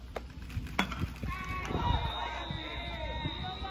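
One sharp crack of a bat hitting a baseball about a second in, then distant voices around the ballpark.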